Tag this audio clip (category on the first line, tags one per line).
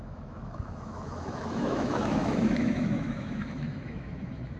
Sound effects > Vehicles
car
vehicle